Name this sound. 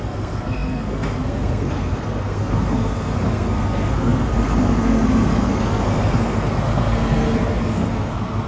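diesel train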